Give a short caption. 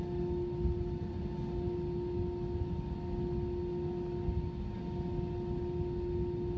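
Inside the cabin of an Airbus A319 taxiing.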